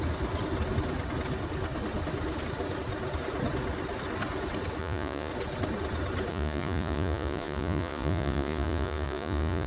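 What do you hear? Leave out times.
Mercedes-Benz Actros truck's diesel engine idling steadily, with a few faint clicks over it.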